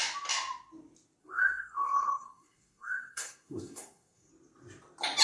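Pet parrot whistling: several short whistles that swoop upward and settle on a steady note, between harsher scratchy calls, with a couple of sharp clicks in the middle and the loudest harsh call near the end.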